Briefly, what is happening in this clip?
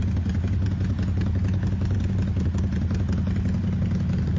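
Harley-Davidson Sportster's air-cooled V-twin engine running at a steady idle, loud and even.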